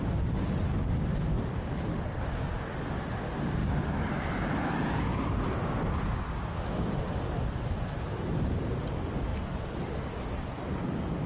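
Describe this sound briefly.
Road traffic passing on a city avenue, with wind rumbling on the microphone throughout.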